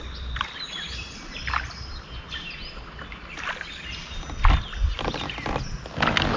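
Birds chirping over creek ambience, with a thump about four seconds in and a rush of noise, like water splashing, near the end.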